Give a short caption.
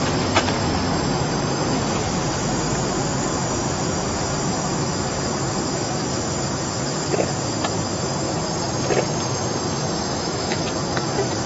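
Steady high-pitched insect chorus, with a few faint clicks.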